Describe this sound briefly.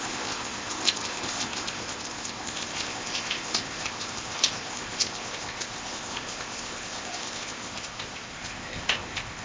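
Steady rain falling, with many close drops tapping sharply on surfaces.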